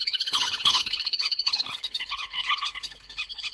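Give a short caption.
Cuốc biển calls from a bird-trapping lure recording: fast, continuous chattering runs of short, high, ringing notes.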